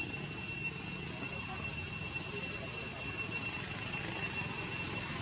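A steady high-pitched insect drone holding one unchanging pitch, over a low rumble of outdoor background noise.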